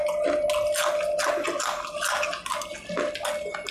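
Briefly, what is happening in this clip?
Close-miked eating of fried potato-and-onion pakora.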